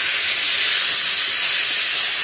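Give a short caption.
Carrot halwa sizzling in a metal kadhai on the stove as a spatula stirs it: a steady hiss.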